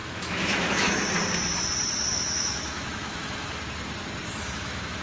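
Plastic vacuum forming machine running: a steady low machine hum, with a rush of air noise about half a second in and a high hiss lasting about two seconds.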